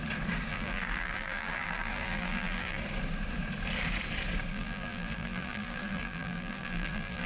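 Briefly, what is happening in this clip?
Wind rushing over the microphone while riding a bicycle on a rough track.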